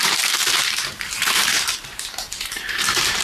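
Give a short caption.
Clear plastic packaging film crinkling in irregular bursts as it is handled around a new power sander.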